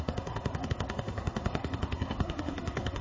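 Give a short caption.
Tractor's diesel engine running with a rapid, even thudding, its pitch rising and falling as it works under load, dragging soil with a rear scraper blade into a trolley.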